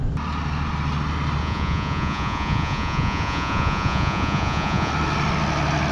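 Diesel pickup truck engine running steadily with a low hum; about half a second in, a steady hiss comes up over it.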